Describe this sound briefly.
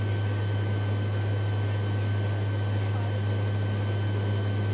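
Propeller aircraft's engines and propellers droning steadily, heard inside the cabin.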